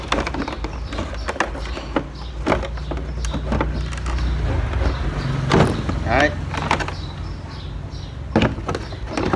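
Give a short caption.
Handling noise from a cordless power-tool kit: irregular clicks and knocks of plastic tool parts, a charger and cords being moved about in a plastic carry case, over a steady low hum.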